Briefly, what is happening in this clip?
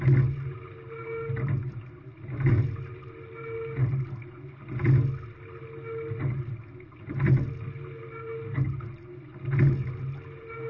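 Quad scull being rowed at a steady rate of about 25 strokes a minute. Each stroke brings sharp clacks from the oars turning in their oarlocks and water rushing along the hull.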